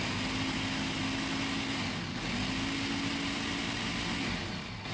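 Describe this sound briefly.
A Ninja blender blending a thick green smoothie, after a few knocks as the jar goes onto the base.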